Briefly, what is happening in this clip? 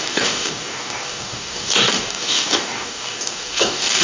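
A large batch of borax-and-glue slime squished and poked by hand, giving irregular sharp clicks and pops from trapped air.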